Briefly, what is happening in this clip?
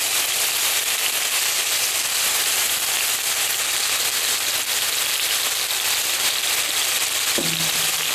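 Raw chicken pieces sizzling loudly in hot oil on a large black pan lid used as a griddle.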